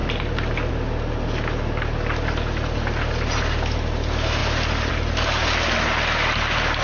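Compact track loader engine running steadily under a basket of river stones being tipped out: scattered knocks of stones dropping, then a heavier rush of stones sliding and clattering out about five seconds in.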